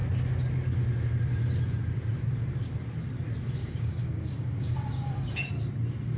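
Steady low hum in the background with faint, high bird chirps scattered through it, one clearer chirp about five seconds in.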